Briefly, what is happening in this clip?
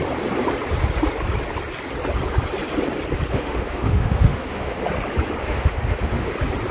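Wind gusting on the microphone over the steady wash of sea waves.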